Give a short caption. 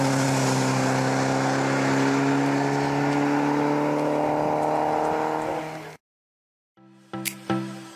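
Skoda Sport racing car's small four-cylinder engine running hard at high revs, its pitch climbing as it accelerates through the bends. Several passes are joined by sudden cuts.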